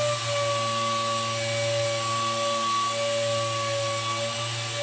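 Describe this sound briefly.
Small air-powered orbital sander with a 3000-grit disc sanding the clear coat of a repainted car fender. After some clicks and handling knocks.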